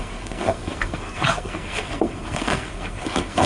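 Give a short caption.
Toy poodle rolling and rubbing himself into a carpet, the scenting behaviour: irregular short scuffs and rustles of fur and body against the pile.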